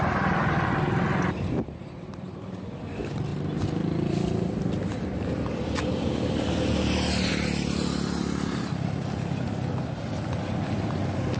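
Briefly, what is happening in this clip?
Road traffic passing close by, motorcycles among it: several vehicles go by one after another, their engine pitch rising and falling as each passes.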